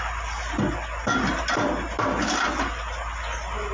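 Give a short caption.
Irregular metallic knocks and clinks of hand tools working on a tractor's brake housing.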